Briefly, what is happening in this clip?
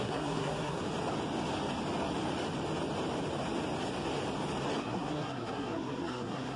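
An R68A subway train running along an elevated steel structure, with a loud rumble of wheels on rails.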